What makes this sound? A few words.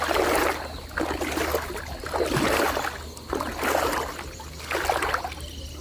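wading water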